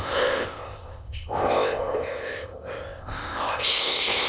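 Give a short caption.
Heavy, gasping breaths and slurps from men eating very spicy Samyang Buldak fire noodles, breathing hard against the burn of the chili. It comes in bursts with short pauses.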